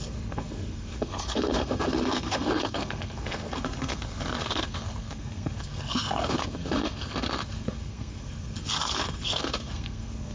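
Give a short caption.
Ice being chewed close to the microphone.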